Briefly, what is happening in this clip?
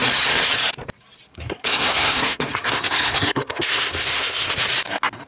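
Abrasive pad rubbed by hand over a sheet-metal barbecue panel.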